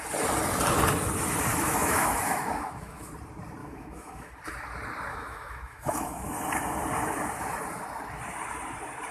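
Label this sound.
surf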